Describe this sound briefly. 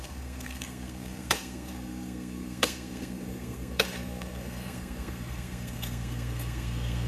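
Bamboo being cut with a blade.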